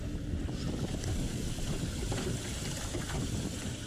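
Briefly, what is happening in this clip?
Wind buffeting an action camera's microphone in a steady low rumble.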